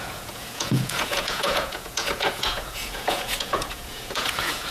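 Irregular light metallic clicks and clinks from small hardware being handled: a brake cable clamp and its bolt being fitted on the emergency brake cables. The clicks start about half a second in with one louder knock, then go on unevenly.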